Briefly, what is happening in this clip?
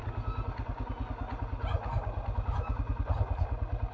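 A few short knocks.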